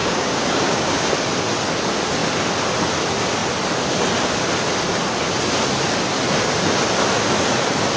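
Floodwater of the swollen Kifisos river rushing past in a fast, debris-laden torrent: a steady, loud, unbroken rush of water.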